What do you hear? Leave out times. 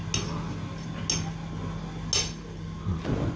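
Metal table knife clinking against the rim of a ceramic plate while spreading and smoothing ube halaya: about nine sharp, separate clinks at irregular intervals.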